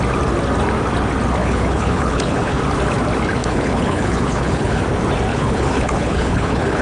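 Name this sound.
ambient noise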